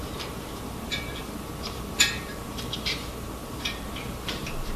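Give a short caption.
Scattered light clicks and taps.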